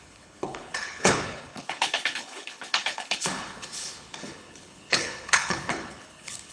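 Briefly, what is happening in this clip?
Hammer blows on a metal pull bar, knocking a Parky parquet floorboard into place: about a dozen sharp, ringing strikes at uneven intervals.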